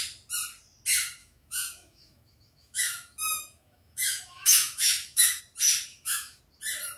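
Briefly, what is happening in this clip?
A bird chirping.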